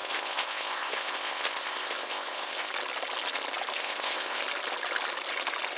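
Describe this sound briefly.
Hot duck curry simmering in a pot on the stove, its cooked-down sauce bubbling and sizzling steadily with many fine crackling pops.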